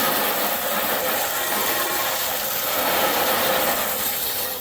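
A steady stream of hot water from a garden hose spray nozzle splashing into a greasy metal roasting pan, a constant hiss.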